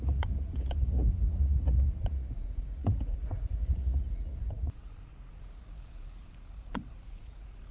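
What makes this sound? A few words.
golf club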